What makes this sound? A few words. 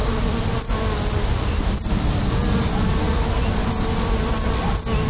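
insect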